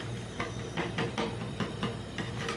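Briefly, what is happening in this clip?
Two metal spatulas chopping chocolate into ice cream base on a steel cold plate.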